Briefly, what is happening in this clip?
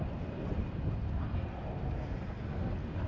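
Wind buffeting the microphone outdoors, heard as a steady, ragged low rumble.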